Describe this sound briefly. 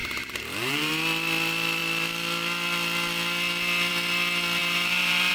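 Kioritz (Echo) 26 cc two-stroke backpack brush cutter engine, running free with no load.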